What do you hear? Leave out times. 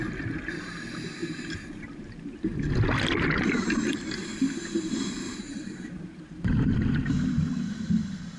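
Scuba diver breathing through a regulator.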